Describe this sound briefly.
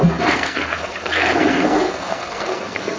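1963 Briggs toilet flushing with a load of toilet paper in the bowl: water rushes and swirls down the drain and carries the paper away.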